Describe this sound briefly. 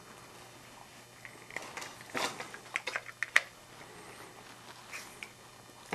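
Scattered light clicks and knocks from a compound bow being handled while its draw weight is adjusted.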